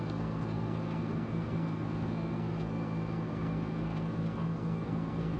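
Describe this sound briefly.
Sawmill running between cuts, giving a loud, even machine drone with a constant low hum.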